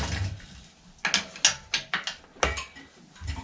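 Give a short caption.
Irregular metallic clinks and clatter of hand tools and bicycle parts being handled.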